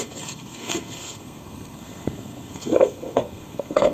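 Handling of a T-25 tractor's dismantled oil filter parts over a plastic catch bowl. Faint rustling at first, then a few short, sharp knocks and clicks about three to four seconds in.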